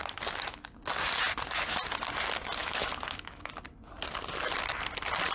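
Small plastic bags of diamond painting drills crinkling as they are flipped through by hand, in irregular bursts with two short lulls, about half a second in and about three and a half seconds in.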